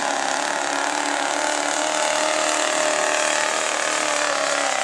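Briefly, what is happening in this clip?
GMC pickup's Duramax turbo-diesel running hard under full load as it drags a truck-pulling sled. A steady mechanical noise, with engine tones that shift slowly in pitch.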